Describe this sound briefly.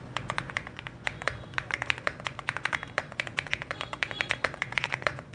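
Continuous typing on a Rainy75 mechanical keyboard after its custom mod, with SA-profile ABS double-shot keycaps, modded stabilizers and replaced foam. A dense stream of key clacks with a few short pauses, meant to sound deeper than it did stock.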